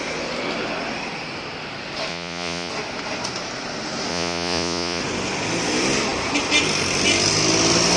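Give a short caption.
Street traffic noise.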